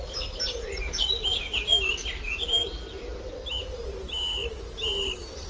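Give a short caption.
High-pitched animal calls: repeated short chirps with stretches of rapid trilling, over a low wavering drone.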